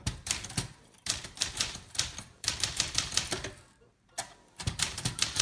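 1971 Royal Sprite manual typewriter, built by Silver Seiko, typing in quick runs of sharp key strikes, about five a second, with short pauses between the runs.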